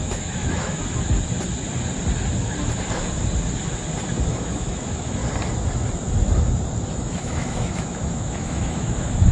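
Insects chirring steadily in one high, unbroken tone, over a faint low rumble.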